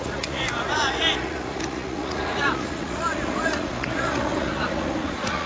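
Players' voices calling and shouting across a football pitch, too distant to make out words, over a steady low rumble. A few sharp knocks are heard.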